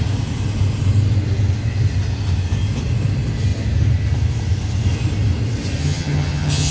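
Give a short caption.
Double-stack intermodal well cars of a CN freight train rolling past.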